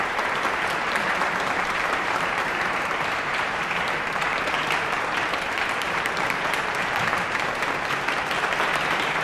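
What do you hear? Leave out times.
Audience applauding steadily after a performance.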